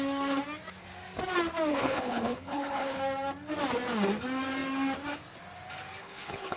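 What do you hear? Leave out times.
Handheld Dremel-style rotary tool running at high speed, its whine dropping and recovering in pitch several times as the bit is loaded cutting and filing down the plastic inlet of a raw water strainer.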